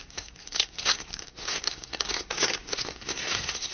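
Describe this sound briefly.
Foil trading-card pack wrappers being torn open and crinkled in hand, in repeated crackling bursts with short pauses between.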